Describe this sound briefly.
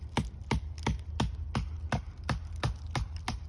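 A hatchet is being driven into a rotten, resin-soaked pine stump to split out fatwood.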